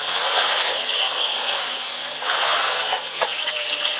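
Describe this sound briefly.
Dense chorus of wild birds at a waterhole: many overlapping chirps and calls.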